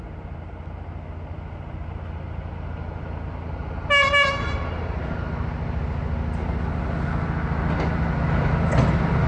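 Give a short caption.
Geismar VMT rail water jetter approaching with its diesel engine running.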